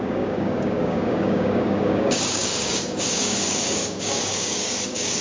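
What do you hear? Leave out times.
Gravity-feed HVLP spray gun spraying polyester primer: a loud air hiss in long bursts as the trigger is held for each pass.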